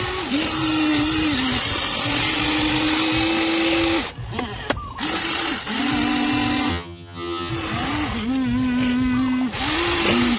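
Small electric motors of a radio-controlled toy excavator whining in short stop-start runs as it works its arm and bucket, each run a second or two long at a steady pitch that steps up or down from one move to the next.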